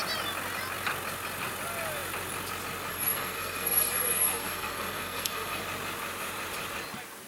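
A steady engine hum, like a motor vehicle running nearby, that stops about six and a half seconds in.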